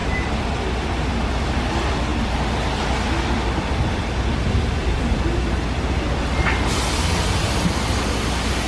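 Steady low rumble of a city bus's diesel engine running, mixed with wind noise on the microphone. A hiss of tyres on the wet road comes in about six and a half seconds in.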